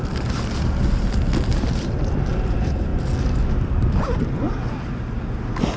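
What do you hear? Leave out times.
Plastic carrier bag and foil-lined insulated delivery bag rustling and crinkling as a takeout order is packed, over steady wind rumble on the microphone. Several sharp clicks come later on.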